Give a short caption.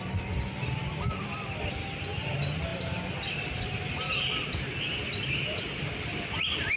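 Small birds chirping.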